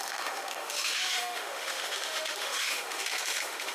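Sheets of paper rustling and crinkling as they are handled, in a few short bursts.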